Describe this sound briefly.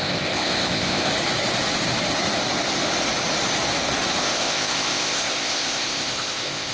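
Sea surf washing onto a sandy beach, a steady rushing noise.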